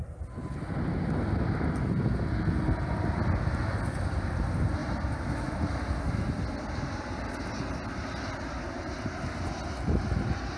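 Jet airliner's engines running as it passes low, a steady, loud roar with wind buffeting the microphone.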